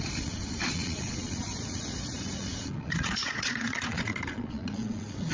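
Aerosol can of gold spray paint hissing in a long, steady spray. About two and a half seconds in there is a second of quick rattling, and then the spray hiss starts again near the end.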